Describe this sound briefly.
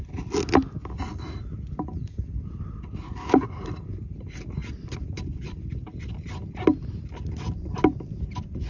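A heavy cleaver chopping carrots on a wooden cutting board.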